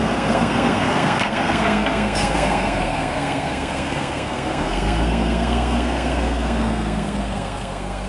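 Heavy engine and tyres of an armored police rescue truck driving past close by, loudest about halfway through, then moving off. The sound starts and cuts off suddenly near the end.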